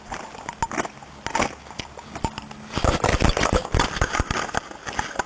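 Handling noise from a camcorder being moved around by hand: irregular knocks, clicks and rubbing on the camera body and microphone, densest and loudest about halfway through.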